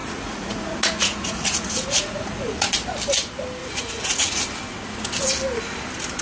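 Kitchen knife peeling raw cassava: a run of short, irregular scraping cuts as the blade strips away the tough brown skin, starting about a second in.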